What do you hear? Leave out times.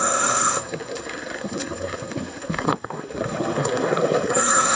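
Scuba diver breathing through a regulator underwater.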